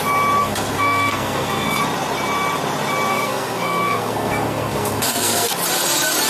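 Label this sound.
backup alarm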